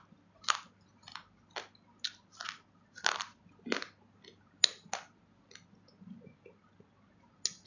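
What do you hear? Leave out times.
A person chewing something crunchy close to the microphone.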